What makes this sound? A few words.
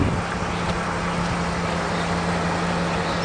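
access lid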